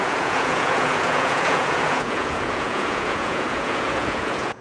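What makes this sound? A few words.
rain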